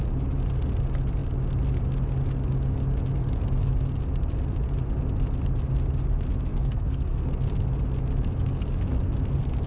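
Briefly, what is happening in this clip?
Car cruising on the highway, heard from inside the cabin: a steady low drone of engine and tyre noise that does not change.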